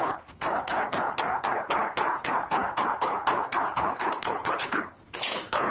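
Hammer rapidly striking the top end of a 2x4 wood stud, about four blows a second with brief pauses about half a second in and near the end. The stud was cut 3/16 inch longer than the gap, so it has to be driven in to make a tight, load-bearing fit.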